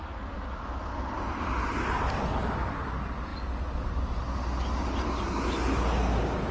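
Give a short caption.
Road traffic passing close by.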